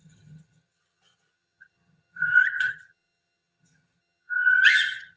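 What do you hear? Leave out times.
Cockatiels calling.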